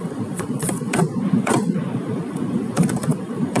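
Computer keyboard being typed: an irregular run of key clicks that starts about half a second in, one stroke louder than the rest.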